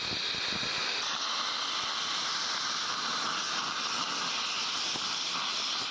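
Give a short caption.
Oxy-fuel gas cutting torch hissing steadily as its jet cuts through an iron ingot.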